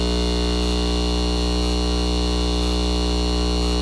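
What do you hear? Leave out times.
Steady electrical hum made of several constant tones.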